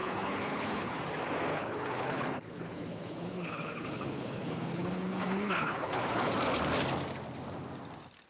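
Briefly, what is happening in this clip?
Car engine running hard, its pitch rising and falling, with tyres skidding on dirt.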